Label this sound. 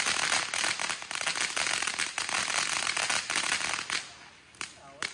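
firecrackers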